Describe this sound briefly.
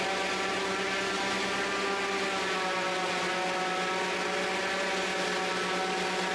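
The Raptor prototype's diesel engine and pusher propeller at a static full-power run-up, brakes held.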